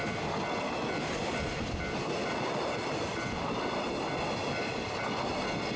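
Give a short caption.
Container freight train's flatcars passing close at speed: a steady loud rumble with wheels clacking over the rail joints.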